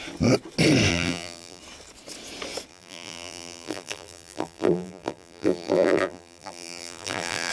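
Hands working in a car engine bay: scattered clicks and knocks of parts and fasteners being handled during a strip-down, with a couple of short vocal sounds, about a second in and about six seconds in.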